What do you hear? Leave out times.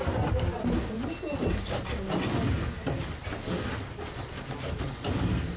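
Low, indistinct voices of women talking in a room, with soft rustling as yarn is worked by hand at a kilim loom.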